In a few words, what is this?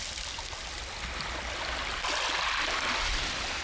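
waves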